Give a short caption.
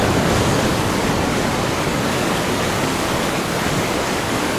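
Sea waves washing steadily, with wind rumbling on the microphone.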